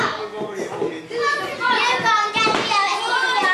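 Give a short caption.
A group of young children talking and calling out over one another throughout, with no single clear voice.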